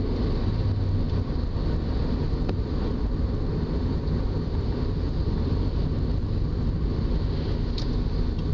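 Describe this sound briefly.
Car engine and road noise heard from inside the cabin while driving: a steady low rumble.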